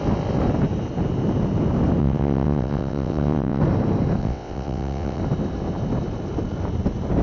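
Mini-bike engine running under way, mixed with heavy wind buffeting on an on-board camera microphone. The level drops briefly about four and a half seconds in.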